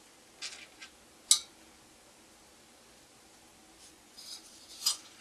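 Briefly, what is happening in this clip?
Scattered light metallic clicks, clinks and taps.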